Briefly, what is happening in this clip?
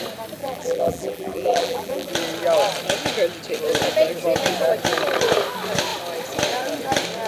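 Indistinct, muffled voices of several people talking, with many short clicks and knocks mixed in.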